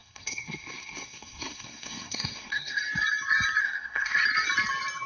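Young bulls butting heads and scuffling on dry ground, with repeated knocks and thuds. From about two and a half seconds in, a steady high ringing of several tones comes in over the scuffle.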